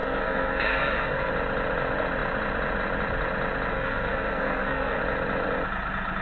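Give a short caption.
Steady idling engine drone from an RC scale truck's engine-sound module, holding an even pitch.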